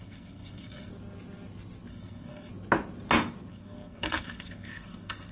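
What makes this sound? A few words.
glass bowl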